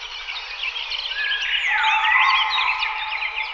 Warburg Nature Reserve, Henley-on-Thames, UK - Before the Dawn Chorus and Beyond Part 2
I made a similar recording in the same spot a year ago and wanted to compare the two bearing in mind the C19 lockdown. There are hardly any planes and the roads are a lot quieter. Sony M10